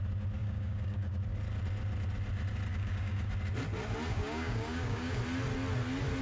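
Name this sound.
snowmobile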